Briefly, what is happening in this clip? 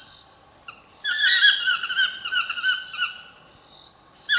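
Toucans calling: a series of short pitched calls in bouts of several notes.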